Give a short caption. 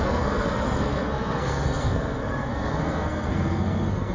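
Volvo A35D articulated dump truck's diesel engine running under load as its raised dump body comes down. Later the truck drives off and the engine fades with distance.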